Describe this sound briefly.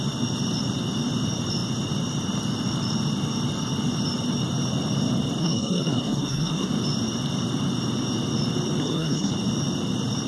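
Steady high chorus of night insects.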